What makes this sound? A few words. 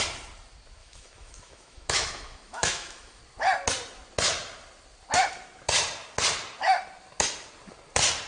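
fireworks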